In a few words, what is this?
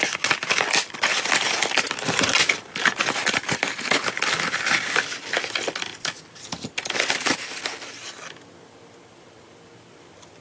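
packaging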